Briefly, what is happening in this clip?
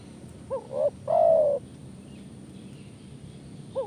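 Spotted dove cooing.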